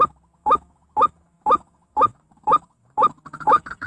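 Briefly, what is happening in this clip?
White-breasted waterhen calling.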